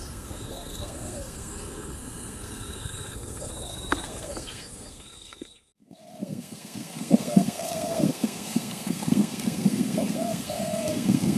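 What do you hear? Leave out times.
Doves cooing over and over, with insects trilling steadily in the background.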